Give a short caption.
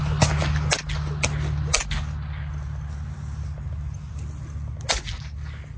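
A whip cracking.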